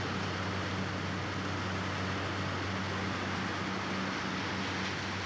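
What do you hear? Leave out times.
Peanut cleaning line running: a steady low hum from the vibrating screen machines under a continuous dense rattle of peanuts shaking across the mesh sieves.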